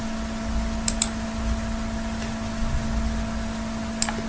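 Computer mouse clicking: a quick double click about a second in and a single click near the end, over a faint steady hum.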